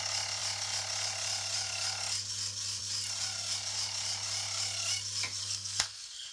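Belt-driven harmonica reed milling machine running, its rotary cutter milling the profile into a brass reed blank while the table is fed by hand: a steady motor hum under a cutting noise that comes and goes. Near the end the machine stops with a click and the noise dies away.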